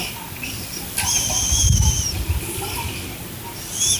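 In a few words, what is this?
thump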